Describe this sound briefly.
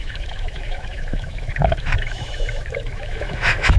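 Muffled underwater water noise.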